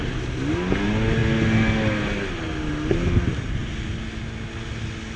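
Jet ski engine changing throttle. Its pitch dips at the start, climbs back about half a second in and holds, then falls away near the middle with a brief blip. After that it runs slower and quieter under a steady rush of water and wind.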